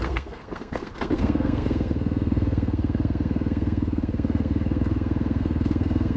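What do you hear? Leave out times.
Yamaha WR450F dirt bike's single-cylinder four-stroke engine running under way.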